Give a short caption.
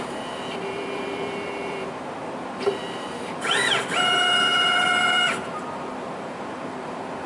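The axis drive motors of a CNC PCB mill whine as the spindle head traverses during an automatic tool change.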